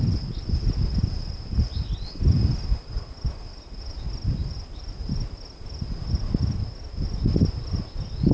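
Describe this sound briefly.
Crickets chirping in a continuous, finely pulsing high trill, with a few short falling chirps.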